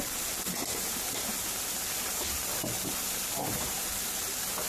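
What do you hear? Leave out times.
Thick tomato and onion paste simmering in oil in a kadai.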